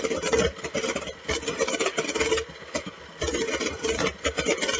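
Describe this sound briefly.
Electric hand mixer running steadily, its beaters whipping egg whites and sugar toward stiff peaks in a stainless steel bowl, with frequent clicks of the beaters against the metal.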